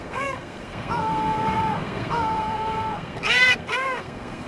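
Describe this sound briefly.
Gulls calling.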